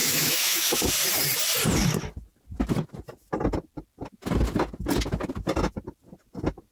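Angle grinder grinding a steel roll-cage tube, a steady noise that cuts off about two seconds in. After that comes a run of irregular knocks and clunks as the steel tube is handled and test-fitted in the cage.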